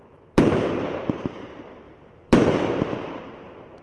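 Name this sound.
firework cake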